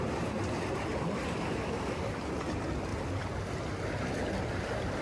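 Sea waves washing and breaking over rocks below a seawall: a steady rush of surf that swells gently now and then.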